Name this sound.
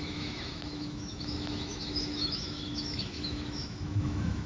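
birds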